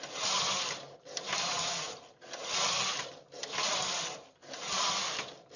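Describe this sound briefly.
Knit carriage of a Silver Reed punchcard knitting machine pushed back and forth across the needle bed, knitting plain stockinette rows.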